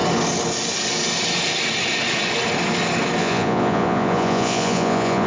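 Wood lathe running with a steady hum while a bedan tool cuts across the end of a spinning Osage orange blank, a hissing scrape of the cut. The cutting stops about two-thirds of the way through, then comes back for one short pass near the end.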